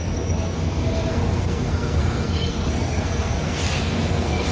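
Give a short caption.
Doosan CNC vertical mill running an automatic tool-length measurement cycle: a steady machine hum as the axes move the spindle probe to the tool setter.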